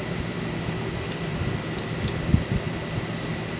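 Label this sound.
mechanical hum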